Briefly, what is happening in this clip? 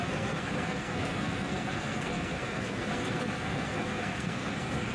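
Steady rain falling without a break, an even hiss with a faint steady hum beneath it.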